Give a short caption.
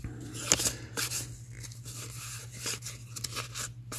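Cardboard baseball cards handled and fanned by hand, giving scattered clicks and snaps over a faint low hum.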